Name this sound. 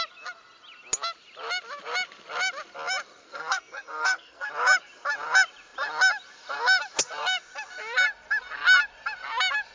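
goose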